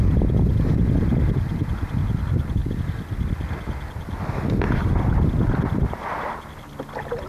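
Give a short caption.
Wind buffeting the microphone on an open boat.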